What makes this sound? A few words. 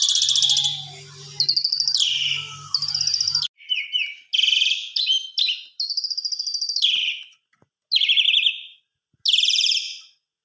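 starling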